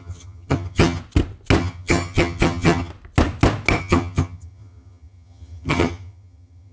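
A small hammer tapping the top half of a Dana 44 Powr-Lok differential case down onto the lower half, to seat it over the clutch packs and cross shafts: a quick, even run of light metallic taps, about four a second, that stops about four seconds in. One more single knock follows as the hammer is set down on the bench.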